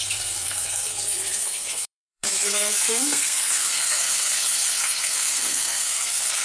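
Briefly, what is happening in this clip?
Fish and pumpkin pieces frying in hot oil in a wok: a steady crackling sizzle.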